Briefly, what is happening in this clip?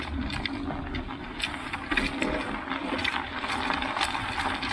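Studded bicycle tires rolling over fresh snow: a steady crunching hiss scattered with many small clicks.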